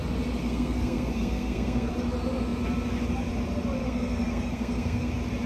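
Heavy diesel machinery running steadily: a continuous low engine drone with a steady hum, and faint voices of a crowd underneath.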